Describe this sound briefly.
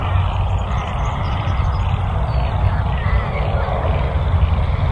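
Wind rumbling on the microphone outdoors, with faint bird calls now and then in the background.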